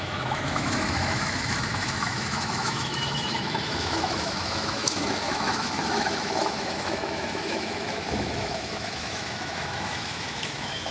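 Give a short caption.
Water gushing from several upturned large plastic water-cooler bottles into a big steel tub, over a steady hum of street traffic.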